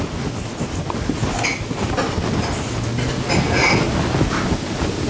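Marker pen writing on a whiteboard: a series of short, faint strokes as digits are written, the loudest about four seconds in.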